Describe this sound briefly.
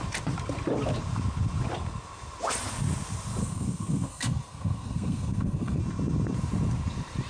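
Wind and water around a small fishing boat, an uneven low rumble.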